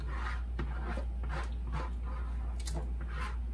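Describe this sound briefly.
A spatula scraping tomato sauce out of a plastic mixing bowl in many short strokes, over a steady low hum.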